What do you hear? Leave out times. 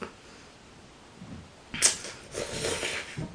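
Kimchi ramen noodles being slurped and chewed from chopsticks, in three noisy bursts with short quiet gaps between, the last the longest.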